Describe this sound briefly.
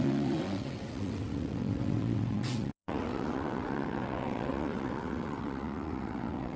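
Road traffic.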